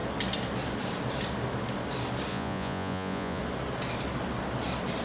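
Rust-Oleum camo aerosol spray paint hissing from a rattle can in short quick squirts, coming in four groups of one to several bursts each. A box fan hums steadily underneath.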